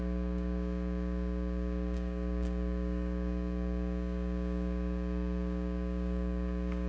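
Steady electrical mains hum from the hall's sound system, an unchanging buzz with many overtones, with two faint clicks a little past the middle.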